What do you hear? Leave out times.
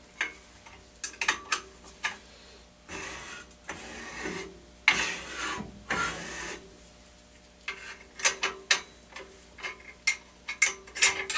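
Metal parts handled by hand: irregular clinks, knocks and scraping, over a faint steady hum.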